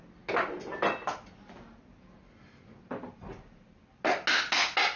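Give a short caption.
Ceramic dishes and bowls being set down and slid across a wooden table, a string of sharp clinks and knocks.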